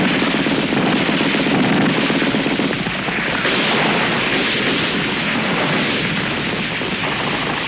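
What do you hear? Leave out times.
Sustained battle gunfire.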